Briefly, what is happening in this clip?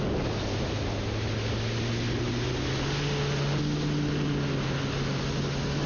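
Yamaha FX Cruiser HO WaveRunner running at high speed: a steady engine and jet-pump drone with wind buffeting the microphone and spray hissing.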